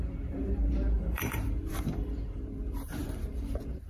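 Glazed pottery pieces clinking against each other as they are handled: a sharp double clink about a second in, the loudest sound, then a lighter clink shortly after.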